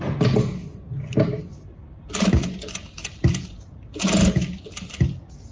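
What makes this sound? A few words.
sewing machine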